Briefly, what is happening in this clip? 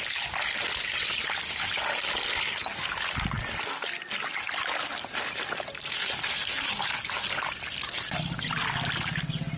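Water pouring, trickling and splashing over bottle gourd leaves in a steel bowl while they are rubbed and swished by hand to wash them.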